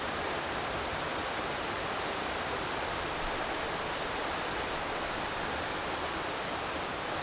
Garrison, NY, USA - 5 feet away from a waterfall
Natural white noise. 5 feet away from a waterfall.